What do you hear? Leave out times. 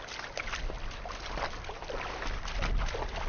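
Boots and a dog's paws splashing through a shallow, rocky creek, with irregular splashes over the sound of the water running across the stones.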